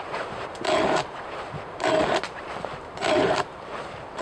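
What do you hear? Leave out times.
T-handled hand auger boring into a log, turned by hand.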